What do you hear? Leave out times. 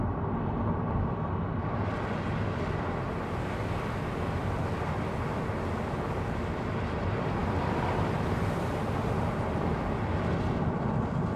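Car driving along a wet, flooded road, heard from inside the cabin: a steady rumble of engine and road noise.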